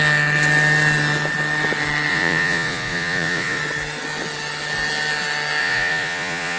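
Vertical milling machine face-milling the deck of an aluminium cylinder head: the spindle and cutter run with a steady drone and a steady high whine.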